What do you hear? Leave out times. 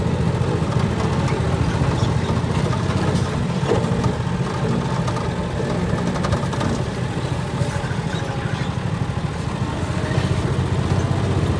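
A John Deere Gator utility vehicle's engine running as it drives, heard from the driver's seat.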